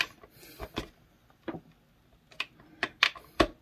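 Plastic LEGO pieces clicking and snapping against a baseplate as they are handled and pressed into place: about eight irregular sharp clicks, the loudest in the last second.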